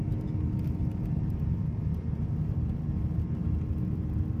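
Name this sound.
jet engine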